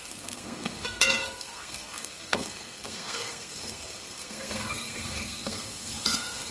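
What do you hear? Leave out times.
Long metal spatula scraping and knocking against an iron tawa as a roti is pressed and turned, over a faint steady sizzle. Several louder clanks and a few short ringing metal clinks stand out.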